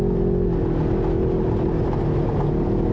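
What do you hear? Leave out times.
UTV engine running steadily under throttle through soft sand, its pitch dipping and rising as the throttle eases and opens.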